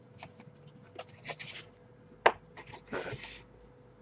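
Paper rustling and soft clicks as the pages of a large paperback drawing book are handled, with one sharper tick about halfway through.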